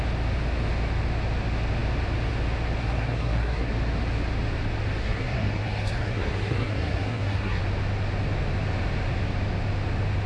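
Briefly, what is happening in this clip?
Piper Cherokee PA-28-161 cabin noise in flight: the four-cylinder Lycoming engine and propeller making a steady loud drone, with rushing air over the airframe.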